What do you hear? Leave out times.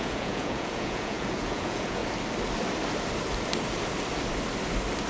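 Steady rushing of a mountain river flowing over a stony bed, with a few faint clicks scattered through it.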